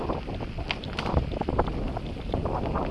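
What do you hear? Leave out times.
Wind buffeting the camera microphone and tyres rumbling over a dirt forest trail as an electric mountain bike is ridden, with scattered clicks and rattles from the bike over bumps.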